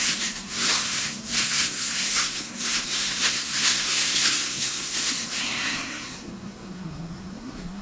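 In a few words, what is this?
artificial tree branches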